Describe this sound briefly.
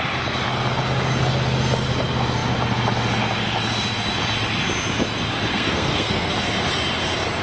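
Jet aircraft engines running: a steady rushing noise with high whining tones.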